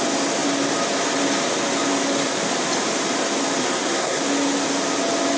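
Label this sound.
machinery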